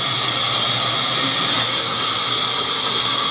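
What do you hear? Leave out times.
Sawmill band saw running continuously and ripping wooden planks, a loud steady hiss with a high ringing tone. A couple of sharp knocks.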